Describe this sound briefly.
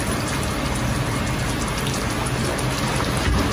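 Long metal ladle clacking and scraping against a large iron wok as it stirs bubbling, sizzling tomato-chili sauce, over a steady rush from the stove burner. The sharp clacks come singly.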